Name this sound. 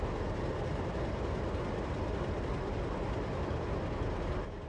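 diesel locomotive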